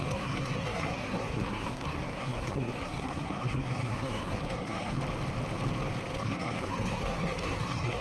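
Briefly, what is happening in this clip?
Steady cab noise of a box truck at highway speed on a wet road: engine and drivetrain drone with tyres hissing on wet pavement and rain against the windshield, heard from inside the cab.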